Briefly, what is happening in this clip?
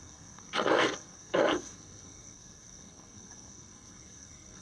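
A crow cawing.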